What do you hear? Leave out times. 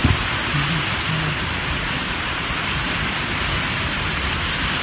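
A steady, even hiss like falling rain.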